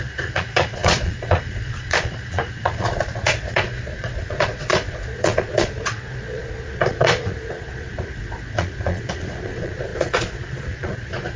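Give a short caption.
Small screwdriver clicking and tapping against the screws and plastic base of a Compaq Contura 410c laptop as they are undone.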